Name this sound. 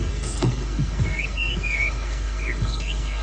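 bird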